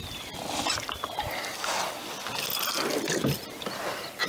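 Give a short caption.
A hooked bass splashing at the surface beside a kayak and being scooped up in a landing net, in a few irregular bursts of splashing and water noise.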